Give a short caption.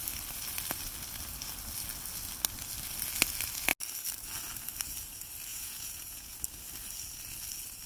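Steaks searing in a pan of hot fat over a campfire: steady sizzling with a few sharp pops.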